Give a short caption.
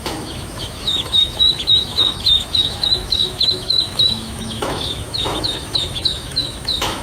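Ducklings peeping.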